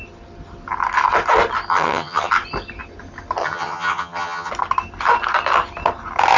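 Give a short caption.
Long latex modelling balloons being twisted and handled for an ear twist: irregular bursts of rubbery rubbing and crinkling, with a few short high squeaks.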